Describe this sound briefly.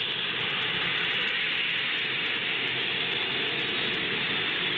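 Loud engine of a competition vehicle running flat out down a dirt arena track, a steady, unbroken noise.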